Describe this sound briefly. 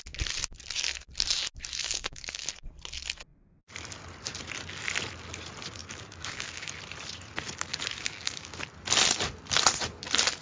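Foam-bead slime and soft clay being stretched, squeezed and pressed by hand, crackling and popping.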